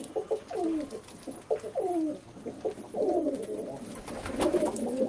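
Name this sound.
pigeon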